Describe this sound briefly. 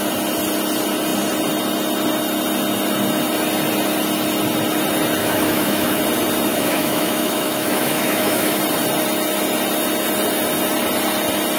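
Electric pressure washer running steadily, its motor-pump hum under the hiss of the water jet spraying the quad bike.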